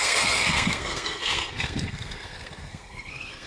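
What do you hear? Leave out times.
Electric RC buggy's 3000kv brushless motor and belt drive whining in repeated high-pitched bursts that rise and fall in pitch as it speeds up and slows, with the noise of tyres on gravel.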